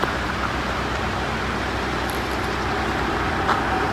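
Car driving, a steady low engine and road rumble with tyre noise.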